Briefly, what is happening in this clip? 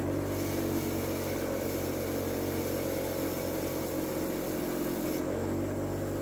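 A bench grinder running steadily with a metal rod held against its wheel.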